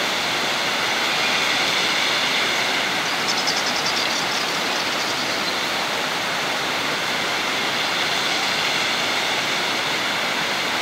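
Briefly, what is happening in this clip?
Steady rush of a waterfall's falling water, an even unbroken noise.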